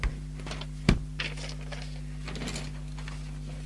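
A few sharp knocks and taps as the opened CB radio is handled on the workbench, the loudest about a second in, followed by a sheet of paper rustling as it is laid down. A steady low hum sits underneath.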